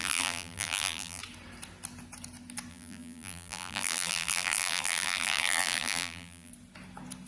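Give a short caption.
Clear plastic bag crinkling as it is handled and opened and a clip-on microphone with its cable is pulled out.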